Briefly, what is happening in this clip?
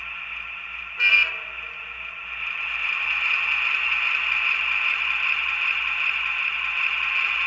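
Sampled ALCO 244 diesel engine sound from an HO-scale model locomotive's QSI Titan sound decoder, played through the model's small speaker.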